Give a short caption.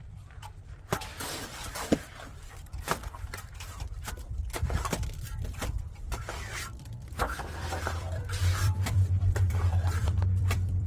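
Hand tools clinking, knocking and scraping on hard material in an irregular run of short strokes, as in plumbing and cement work.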